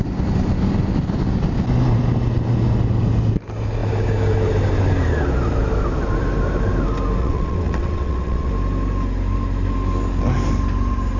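Honda CBR600 F4i inline-four motorcycle engine running under wind noise while cruising, then, after a cut about three and a half seconds in, slowing with its pitch falling and settling to a low steady run in slow traffic. A steady high tone comes in about halfway through.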